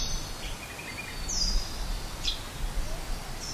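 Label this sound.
helicopter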